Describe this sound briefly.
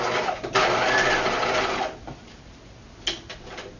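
Bernina electric sewing machine stitching a waistband seam through denim, running in four bursts with short pauses between them.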